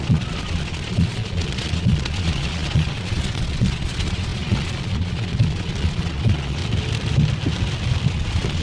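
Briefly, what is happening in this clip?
Heavy rain drumming on a car's roof and windscreen, heard from inside the car: a steady hiss of rain with frequent, irregular dull thuds of heavy drops.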